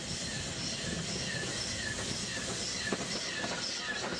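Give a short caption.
GWR 1366-class pannier tank steam locomotive No. 1369 approaching and passing close, its sound growing louder as it nears.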